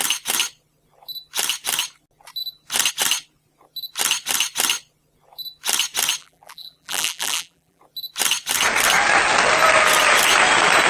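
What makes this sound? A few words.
camera shutter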